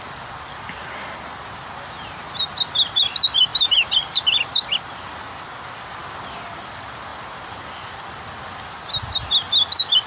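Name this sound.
songbird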